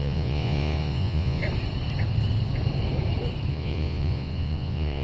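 Crickets and other insects chirping steadily over a constant low hum.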